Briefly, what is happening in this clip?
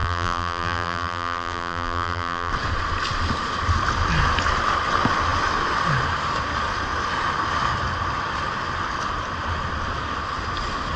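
Whitewater rapids rushing steadily around a kayak, with irregular low thumps from water slapping the hull and splashing the camera's microphone.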